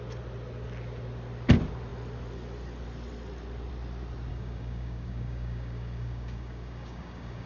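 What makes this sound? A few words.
car engine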